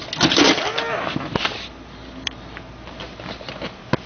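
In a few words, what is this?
robot toy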